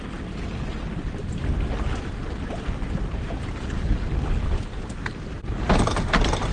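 Wind rumbling on the microphone while a pot rope is hauled in by hand over the side of a small boat. About five and a half seconds in, a lobster pot comes up out of the water with splashing and knocks against the hull.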